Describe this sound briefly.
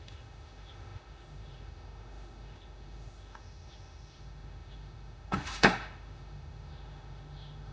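A single arrow shot from a traditional bow: a sharp release.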